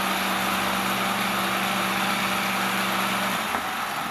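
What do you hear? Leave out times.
Bench-mounted circular saw running free with no wood in the blade.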